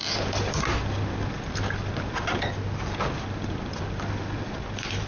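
Light clicks, taps and paper rustles as card and scrap paper are shifted on a magnetic MISTI stamp-positioning platform. There is a small cluster of them in the first second, then a few scattered ticks.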